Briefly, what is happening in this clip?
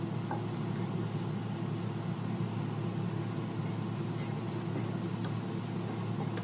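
A steady low mechanical hum, even and unchanging, with a few faint scrapes and clicks of a wooden spatula stirring food in a nonstick wok.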